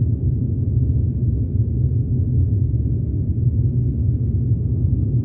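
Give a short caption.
Steady low cabin noise of an Embraer E195 climbing after takeoff: its two GE CF34-10E turbofan engines and the rush of air, heard from a window seat over the wing, with a faint steady high whine above it.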